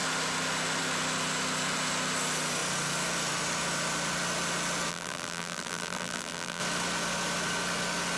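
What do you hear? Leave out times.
TimberKing 1600 portable bandsaw mill running loud and steady.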